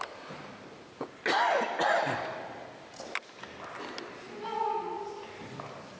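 Two loud coughs about one and a half seconds in, echoing in a large church, followed by a sharp click and, a little later, a short voiced sound.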